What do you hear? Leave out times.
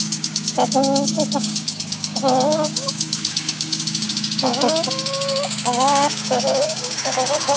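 Backyard hens clucking as they forage.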